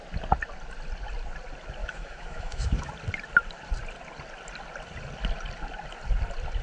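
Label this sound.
river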